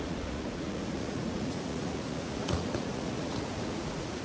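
Steady rushing of surf breaking on a stony beach, with one brief knock about two and a half seconds in.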